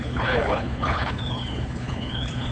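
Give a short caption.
Fire-scene din.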